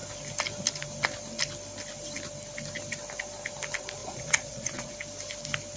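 A cat chewing dry cat food: faint, irregular crunching clicks, about two to three a second, over a faint steady hum.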